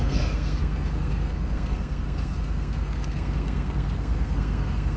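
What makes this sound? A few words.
rumble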